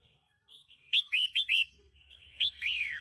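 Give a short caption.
Red-whiskered bulbul calling in short, quick bursts of chattering notes with downward-sweeping whistles, about eight phrases with pauses between them. It is presented as a female in breeding condition calling for a male.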